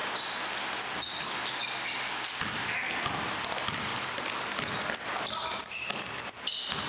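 Basketball being dribbled on a gym floor, repeated bounces amid players running, with short high sneaker squeaks on the court.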